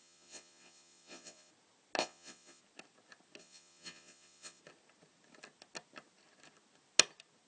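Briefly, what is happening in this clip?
Irregular small metallic clicks and ticks of a lock pick working the pins of a custom-pinned Yale euro cylinder lock under a tension wrench, a few clicks much sharper than the rest.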